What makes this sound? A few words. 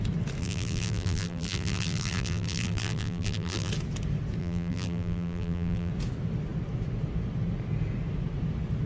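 card pack wrapper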